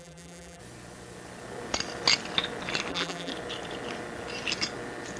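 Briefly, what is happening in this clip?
Spring-loaded mousetraps handled and clicking.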